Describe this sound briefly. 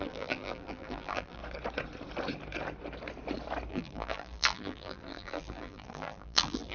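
Close-miked eating sounds: a person biting and chewing pepperoni cheese pizza, with irregular crunches from the crust and wet chewing.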